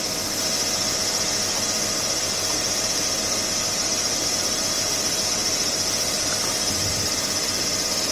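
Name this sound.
cicada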